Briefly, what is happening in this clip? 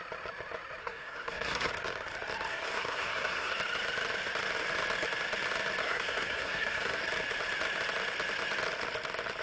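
Radio-controlled truck driving, heard close from its own chassis: a motor whine that rises and falls in pitch with speed over a steady rattle of chassis and tyres.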